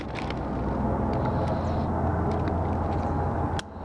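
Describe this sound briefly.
Plastic bag of corn chips crinkling and crackling as it is handled and squeezed.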